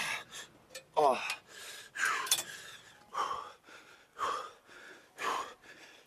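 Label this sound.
breathing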